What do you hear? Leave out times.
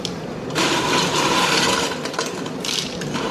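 Dry broken spaghetti being tipped into a large aluminium pot of broth, the hard sticks clattering and rattling against the pot in several bouts, with clinks of metal handling.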